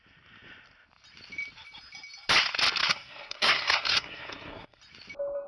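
Ring-necked pheasant rooster flushing from cover, giving two quick bursts of loud, harsh cackling calls, about four calls in each burst.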